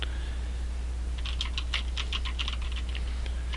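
Computer keyboard typing, faint: a single keystroke just after the start, then a quick run of about a dozen keystrokes from about one and a half seconds in.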